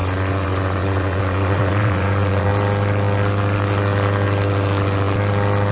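Small propeller airplane in flight: a steady engine-and-propeller drone with a deep hum and a few held higher tones.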